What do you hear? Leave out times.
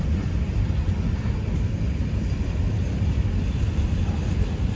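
Freight train hopper cars rolling past: a steady low rumble of steel wheels on the rails.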